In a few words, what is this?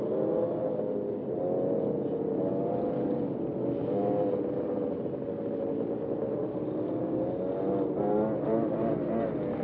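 motorcycle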